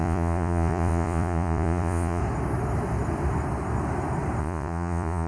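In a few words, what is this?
insects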